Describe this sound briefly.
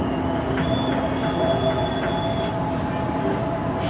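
Siemens Inspiro metro train running at speed, heard from inside the car.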